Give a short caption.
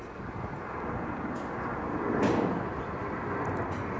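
Jet engine noise of a climbing Airbus A330 airliner.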